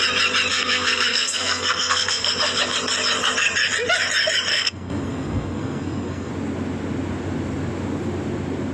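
A steady hissing, finely rattling noise, then a sudden change about four and a half seconds in to a steady low rumble with a fine fast pulse: a cat purring close to the microphone.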